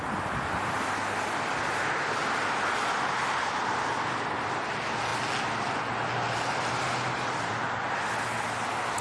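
Steady road-vehicle noise: an even rushing sound over a constant low engine hum.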